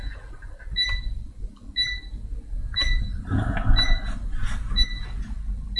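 Stylus scratching and tapping on a pen tablet during handwriting, over a short high-pitched tick that repeats about once a second.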